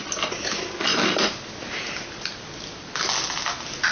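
A few short handling sounds and crunches as a candy corn sugar cookie is lifted off a plate and bitten into.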